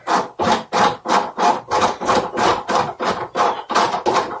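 A threaded connector being hand-twisted into the top of a cat-tree post, making a rhythmic scraping and rubbing about three to four strokes a second.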